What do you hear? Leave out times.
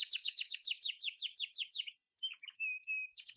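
Domestic canary singing.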